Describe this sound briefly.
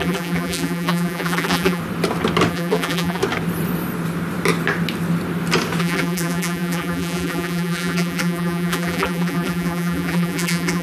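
Scattered small clicks and taps of plastic inkjet-printer parts being handled, pressed and pried apart by hand.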